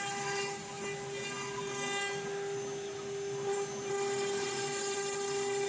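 AccTek AKG6012 desktop CNC router running a job: the spindle motor holds a steady high whine while the gantry drives the cutter through the workpiece, with a rougher cutting and drive noise under it. The whine grows a little louder about halfway through.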